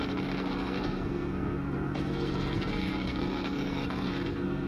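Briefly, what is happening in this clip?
A homemade RepStrap 3D printer running a print: a steady hum from the machine's motors and the extruder's cooling fan.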